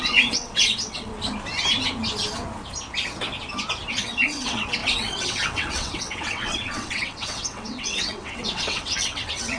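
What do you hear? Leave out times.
Many cage birds, among them a common starling and Eurasian bullfinches, chirping and calling in quick, overlapping notes.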